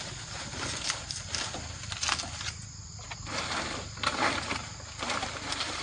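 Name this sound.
leaves rustling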